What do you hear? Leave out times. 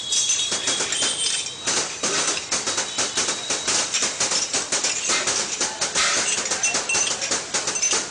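Small drinking glasses clinking and clattering against a steel tray as they are shuffled and slid quickly by hand: a fast, uneven run of clicks and knocks.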